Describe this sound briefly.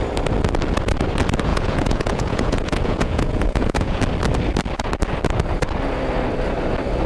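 Heavy wind buffeting and crackle on the microphone of a moving motorcycle, with engine noise buried underneath.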